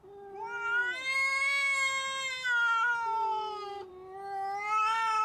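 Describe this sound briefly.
Two cats, a tabby and a calico, caterwauling at each other in a standoff before a fight: long drawn-out yowls that rise and fall in pitch.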